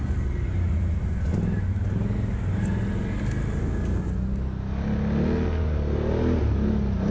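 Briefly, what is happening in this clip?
Can-Am Outlander ATV's V-twin engine running as the quad is ridden, its pitch wavering up and down with the throttle.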